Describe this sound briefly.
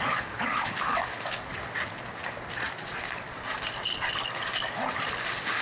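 Several dogs play-fighting.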